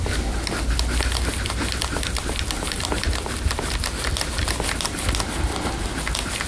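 Hands rubbing and pressing over skin and clothing during deep tissue massage: rapid, irregular crinkling and clicking over a low steady hum.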